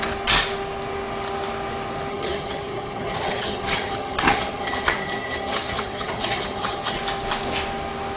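A deck of cards being hand-shuffled: a long run of small, irregular card clicks and flicks, with one sharp knock about half a second in. A steady hum runs underneath.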